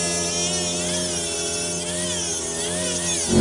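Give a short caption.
Makita angle grinder with a 36-grit disc grinding a wood offcut into fine sawdust: a motor whine that wavers up and down in pitch as it bites, over a hiss of abrasion.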